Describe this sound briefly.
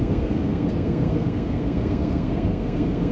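Airliner cabin noise heard from a window seat over the wing: jet engines and airflow making a steady low drone during the descent.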